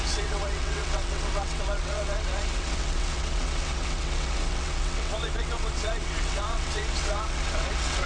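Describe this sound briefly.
Outboard motor of a ski boat running steadily at towing speed, with rushing wind and wake noise.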